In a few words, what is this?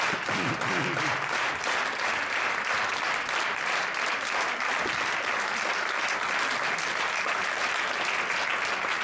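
audience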